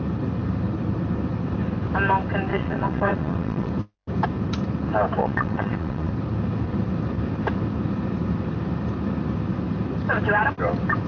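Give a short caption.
Steady low rumble inside a stationary car.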